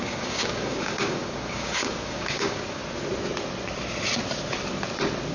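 Freshly opened trading cards being flipped through by hand one at a time. Each card moved to the front of the stack gives a faint, short flick, about seven times at irregular intervals.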